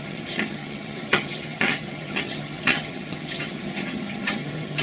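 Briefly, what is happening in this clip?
A cat chewing soft, pre-chewed almond pieces eaten from a hand.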